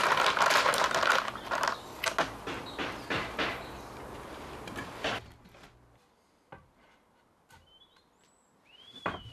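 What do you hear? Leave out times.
Pine window-frame parts being knocked together and bar clamps being fitted and tightened on a workbench: scattered wooden knocks and clicks.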